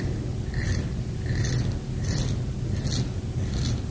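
A Haddon Brand full hollow ground straight razor cutting neck stubble through lather: six short, faint scratching strokes, about one every 0.7 seconds.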